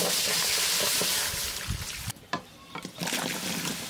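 Water poured from a clay jug into an empty iron karahi, splashing steadily and stopping abruptly about two seconds in. Then a knock and a softer splash as cut drumstick pieces are tipped into the water from a clay bowl.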